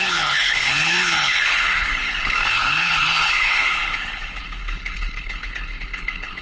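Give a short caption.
Holzknecht HS 410 two-stroke chainsaw revved up and down in about four short bursts while cutting limbs off a felled spruce.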